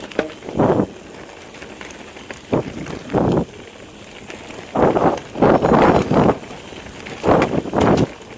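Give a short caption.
Mountain bike riding over rocky gravel singletrack: tyres crunching over stones and gravel in irregular bursts of crackly noise, louder over the rougher stretches.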